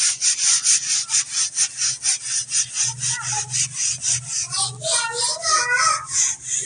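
Soft grass broom sweeping dust off a floor in quick, short, even strokes, about four or five a second.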